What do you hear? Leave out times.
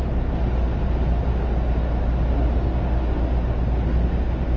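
Steady running noise of a Joban Line local electric train heard from inside the car: a deep, even rumble of wheels on rail.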